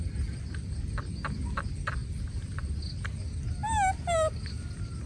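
Baby monkey giving two short, high cries close together, about three and a half seconds in, the second falling in pitch; a few faint clicks come before them.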